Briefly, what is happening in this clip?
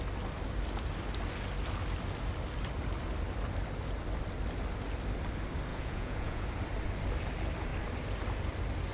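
Wind rumbling on the microphone over a steady outdoor hiss of open water, with small gusts.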